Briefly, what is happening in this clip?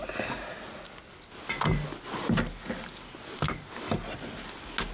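A Chinese cleaver chopping a raw chicken into pieces on a wooden cutting board: irregular sharp chops, a few much harder than the rest, with softer handling of the meat between them.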